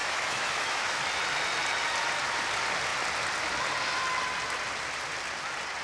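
A large arena audience applauding steadily, the clapping easing off slightly about two-thirds of the way through.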